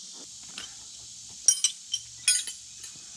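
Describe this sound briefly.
Metal clinks and taps of hose fittings and tools being handled.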